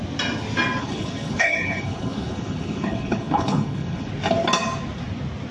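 Steel pressing sleeve being set down and shifted on a steel wheel rim: a handful of sharp metallic clinks and clanks, each ringing briefly, over a steady low rumble.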